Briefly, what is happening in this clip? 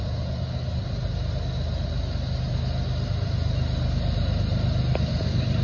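Diesel locomotives working hard at high throttle to lug a heavy loaded coal train up a slight incline: a steady, low engine drone that grows gradually louder as the train approaches.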